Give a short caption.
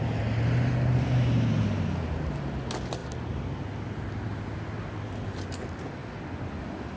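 A motor vehicle's engine passing on the street.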